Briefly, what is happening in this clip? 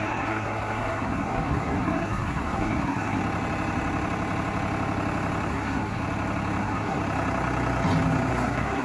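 New Holland TN75DA tractor's diesel engine running at a steady idle while the front loader's raised bucket is lowered to the ground.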